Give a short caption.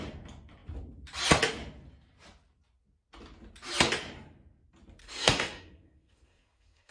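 Cordless nail gun firing nails through hardwood panelling boards into the wall framing.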